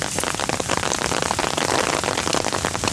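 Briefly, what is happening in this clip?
Steady rain with dense, fine drop hits pattering close by.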